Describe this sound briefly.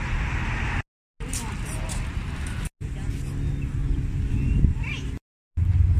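Downtown street ambience: a steady low rumble of traffic with voices in the background, broken into short pieces by brief silences.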